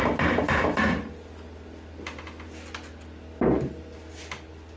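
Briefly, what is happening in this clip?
A hammer knocking on a wooden rocking chair's arm joint to drive it apart: two knocks.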